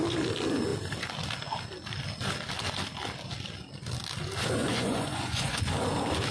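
Large cobra hissing in long, forceful breaths, twice: once right at the start and again about four and a half seconds in, a defensive hiss from the snake as it is coaxed out of the bag. Light crinkling of the plastic bag between the hisses.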